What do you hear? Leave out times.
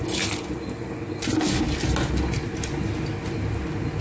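Spiced water bubbling at the boil in an aluminium pressure cooker pot, with irregular pops and clicks over a steady low hum.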